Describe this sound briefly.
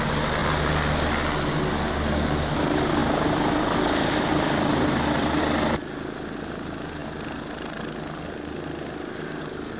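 Helicopter hovering for a winch rescue, its rotor and engine running steadily.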